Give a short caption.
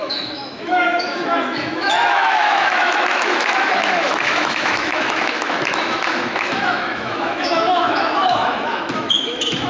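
Basketball game in a large, echoing gym: the ball bouncing on a hardwood court among the shouts and chatter of players and spectators.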